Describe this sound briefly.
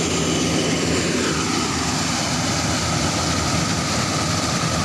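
Preet combine harvester with a maize header running and harvesting.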